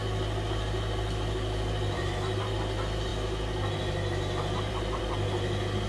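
Milk bun dough balls sizzling gently as they deep-fry in oil on a low gas flame, with a few faint pops, over a steady low hum.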